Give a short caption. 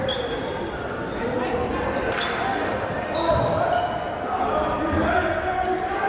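Live basketball game in a gym: the ball bouncing on the hardwood court amid voices of players and spectators, echoing in the large hall.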